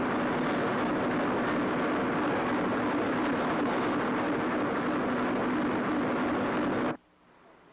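Steamship's steam engine running in the engine room: a loud, steady mechanical rush with a constant low hum underneath, cutting off suddenly near the end.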